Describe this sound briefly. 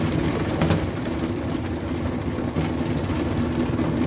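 Heavy diesel road-construction machinery running steadily at a worksite.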